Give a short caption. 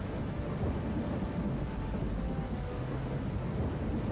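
Loud, continuous deep rumble with a rough noise over it, holding steady without a break.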